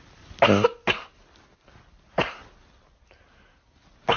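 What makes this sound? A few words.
cough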